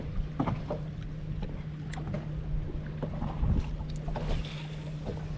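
A steady low motor hum under wind and water noise, with a few faint clicks scattered through.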